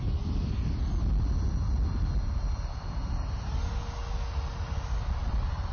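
Wind buffeting the microphone, over the faint whine of a Sky Surfer RC glider's brushless outrunner electric motor and propeller as the glider passes low and climbs away.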